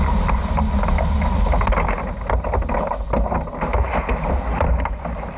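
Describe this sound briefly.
Log flume ride heard from the boat: water rushing and sloshing along the trough.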